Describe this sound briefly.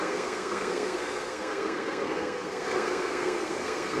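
Steady background noise of a large indoor engine hall, with a few faint clicks.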